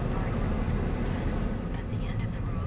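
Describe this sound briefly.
Car driving slowly, heard from inside the cabin: a steady low engine and tyre rumble.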